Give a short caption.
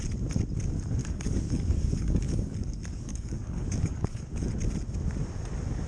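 Skis scraping and chattering over packed snow on a downhill run, with irregular sharp clicks and clatter, over heavy wind rumble on the camera's microphone.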